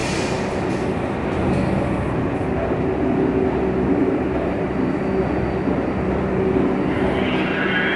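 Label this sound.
subway train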